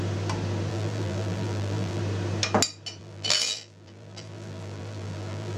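A metal spoon and a glass oil bottle clink as they are put down on the kitchen counter: a few sharp clinks a little past the middle, then another short rattle, over a steady low hum that drops away after them.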